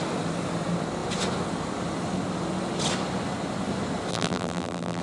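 Concrete pour machinery running steadily: diesel truck engines humming with a sharp, short hiss about every one and a half seconds, the regular cycling of the concrete pump.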